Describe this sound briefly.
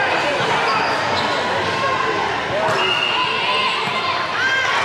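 Busy volleyball gym: many overlapping voices of players and spectators, with volleyballs being hit and bouncing on the court floor. Short high-pitched tones sound now and then over the din.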